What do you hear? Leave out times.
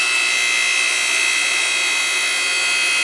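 Electric log splitter's motor and hydraulic pump running steadily with a held whine as the ram presses on a glass bottle.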